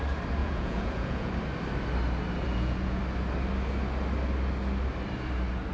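Low steady engine rumble of a large vehicle, easing off about four and a half seconds in.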